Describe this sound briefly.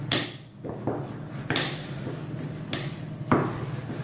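A spoon knocking and scraping against a ceramic dish as warm choux dough is spread out to cool, with a handful of sharp knocks at irregular intervals.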